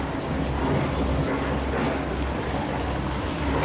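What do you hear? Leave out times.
Construction machinery running.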